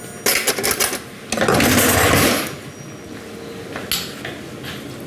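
A teaspoon scraping and clinking in a mixing bowl as sugar is added to bread dough ingredients, in several short clattering bursts, then a single sharp click about four seconds in.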